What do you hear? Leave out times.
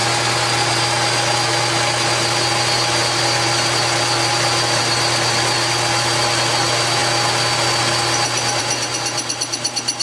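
Metal lathe running steadily, its motor hum and a high whine, while a cutting tool takes a light truing cut across the flange of a cast-iron live-steam locomotive wheel.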